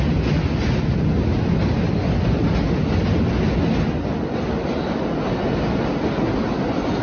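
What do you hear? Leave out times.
A New York City subway train running over the Manhattan Bridge's steel tracks.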